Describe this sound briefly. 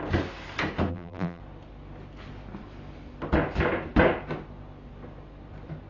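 Irregular knocks, clicks and rattling scrapes as a model aircraft's rudder is pushed and worked onto its hinges on the fin.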